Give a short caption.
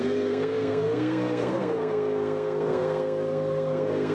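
Lifted mud-bog trucks' engines revving hard and running at high revs, the pitch rising and falling with the throttle.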